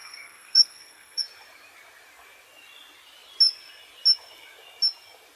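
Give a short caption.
Kingfisher calling.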